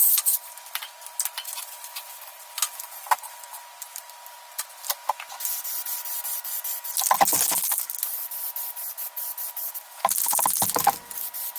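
Aerosol can of black spray paint hissing in short bursts, the longest about five and a half seconds in, with a few light clicks and rattles between.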